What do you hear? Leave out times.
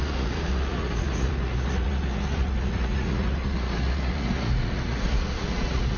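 Cars rolling slowly past close by with their engines running, under a loud, steady low rumble.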